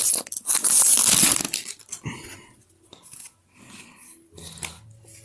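Foil trading-card pack wrapper being torn and crinkled for about two seconds, then only faint rustling of the cards being handled.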